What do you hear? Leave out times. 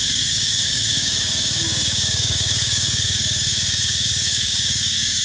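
Steady, unbroken high-pitched drone of an insect chorus, with a low rumble underneath.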